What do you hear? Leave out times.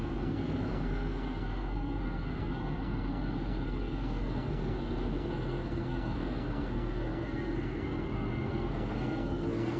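Dirt track race car's V8 engine running, heard from inside the cockpit as a loud, steady drone with little rise or fall.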